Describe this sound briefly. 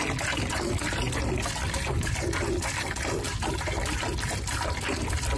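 Cow being milked by hand, milk squirting into a pail in a quick run of streams.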